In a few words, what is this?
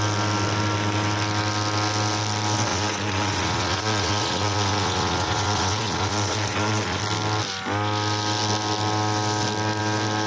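brushcutter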